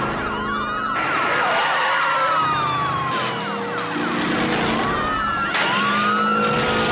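Several police car sirens sounding at once, their pitches rising and falling over one another, with a fast repeating yelp near the start. Rushes of noise come and go through it.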